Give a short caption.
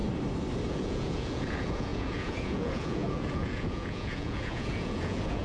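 Lisbon's number 28 vintage electric tram running: a steady rumble and clatter of steel wheels on the rails.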